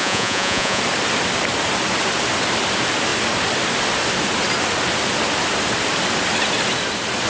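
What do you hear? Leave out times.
Mountain waterfall rushing close by: a loud, steady, unbroken roar of falling water.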